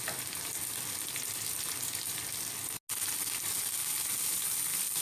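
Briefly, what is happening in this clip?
Chopped shallots, garlic, green chillies and curry leaves sizzling in hot oil in an aluminium kadai while being stirred with a spatula, with light scrapes against the pan.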